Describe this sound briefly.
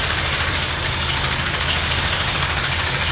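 Steady low hum of a running engine or motor, even throughout, under a faint background hiss.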